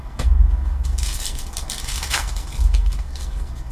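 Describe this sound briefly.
Foil trading cards being handled.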